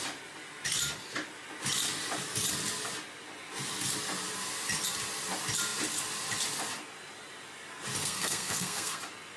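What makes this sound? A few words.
vacuum cleaner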